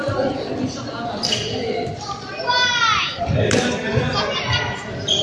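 Badminton rackets striking a shuttlecock in a rally: two sharp cracks, one past the middle and one near the end, over background voices of players and children.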